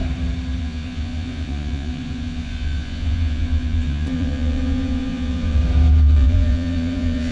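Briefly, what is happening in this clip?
5-axis CNC router spindle running and cutting a wooden workpiece: a steady hum over a low rumble, with several louder passes of high-pitched cutting whine as the cutter bites into the wood.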